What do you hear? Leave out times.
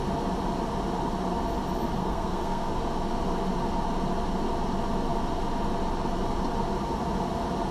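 Steady hum and low rumble of a car's engine and tyres, heard from inside the cabin while driving slowly.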